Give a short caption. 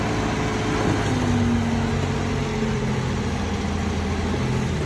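Heavy diesel earthmoving engine running.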